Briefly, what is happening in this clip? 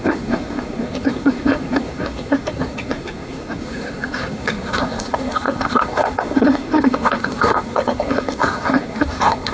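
Close-up crunching and chewing of baked clay, many sharp cracks in quick succession.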